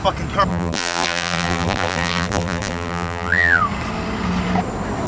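Skateboard on concrete during a frontside flip attempt down a stair set: a loud rush of wheel noise about half a second in, and a sharp loud burst near the end as the board comes down. A brief rising-and-falling whistle-like tone sounds in the middle.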